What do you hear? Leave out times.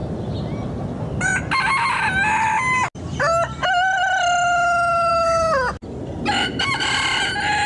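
Chickens crowing.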